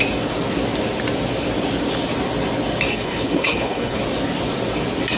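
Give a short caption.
A metal spoon clinking lightly against a ceramic bowl of melted chocolate, a handful of short, scattered clinks.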